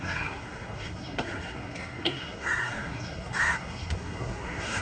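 Crows cawing, about three calls, with a few sharp knife knocks on a wooden chopping block in between.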